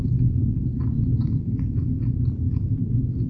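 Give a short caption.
A man chewing a mouthful of smash burger, with many small soft clicks from his mouth over a steady low background hum.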